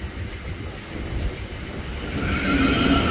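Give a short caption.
Steady low rumble of road vehicle engines, typical of traffic idling at a closed level crossing.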